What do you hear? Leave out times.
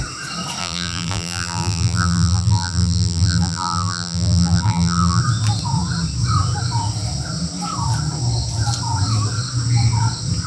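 Outdoor background of many birds chirping and calling, over a steady high-pitched drone and a low hum.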